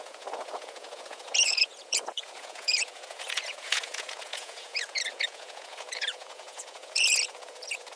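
Footsteps crunching through snow, with a small bird calling in short, high chirps four times.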